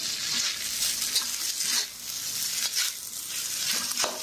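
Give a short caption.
Fried rice sizzling in a hot wok while a metal ladle stirs and scrapes through it, with many quick scrapes and clinks of metal on the pan over a steady sizzle.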